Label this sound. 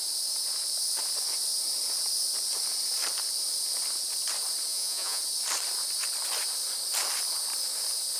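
footsteps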